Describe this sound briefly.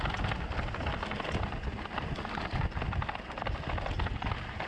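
Electric mountain bike riding down a rocky, stony trail: tyres rumbling and clattering over rock, the bike rattling over the bumps, and wind buffeting the microphone.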